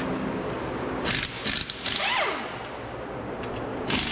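A pneumatic impact wrench hammering lug nuts onto a car wheel. It runs in short rattling bursts about a second in and again near the end, and each burst trails off in a falling whine as the tool spins down.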